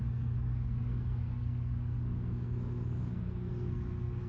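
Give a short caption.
The low, steady drone of an engine running.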